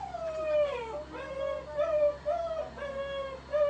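A domestic cat meowing over and over. It gives one long cry that rises and then falls, followed by a string of shorter cries about every half second.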